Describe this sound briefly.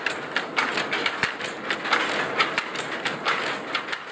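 Wooden handloom clattering.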